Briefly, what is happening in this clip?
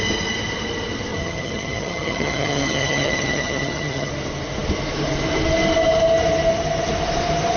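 Southeastern electric multiple-unit train running along the platform.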